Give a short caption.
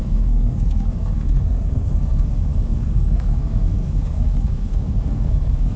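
Steady low rumble of a moving car heard from inside the cabin: engine and road noise with no sudden events.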